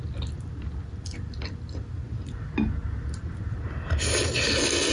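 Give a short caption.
Ramyeon noodles being eaten.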